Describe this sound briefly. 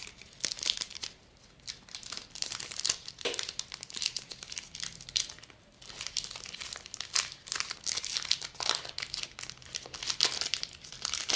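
A foil-lined Kit Kat wrapper being torn open and crinkled by hand.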